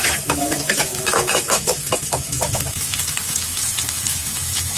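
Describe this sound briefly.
Chopped garlic and chilies frying in oil in an aluminium wok.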